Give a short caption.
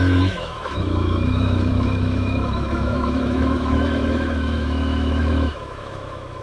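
Honda XR150's single-cylinder four-stroke engine pulling hard up a steep dirt slope.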